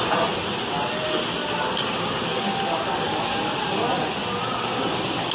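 Restaurant dining-room ambience: a steady background hum with faint, indistinct voices, broken by a few light clicks of a fork against a plate near the start, about one and a half seconds in and near the end.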